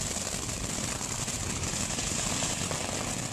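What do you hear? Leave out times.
Ground firework fountain spraying sparks: a steady high hiss peppered with rapid crackling.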